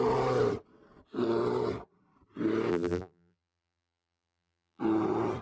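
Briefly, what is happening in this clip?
Bear roaring: five short roars, three in quick succession.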